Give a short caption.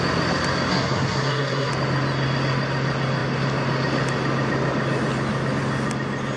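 Heavy diesel semi-truck engine idling steadily with a low hum.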